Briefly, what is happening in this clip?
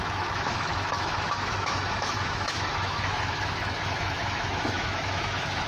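Small tractor's engine running steadily at idle, an even low hum.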